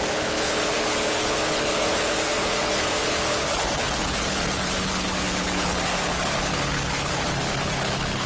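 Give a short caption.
Stock car's V8 engine running hard at speed around an oval, heard loud from the in-car camera.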